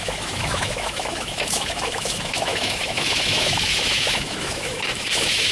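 Water trickling and splashing as a wet cotton string mop is wrung out by hand and dunked in a plastic bucket, heaviest in two stretches in the second half. A few sharp knocks come in between.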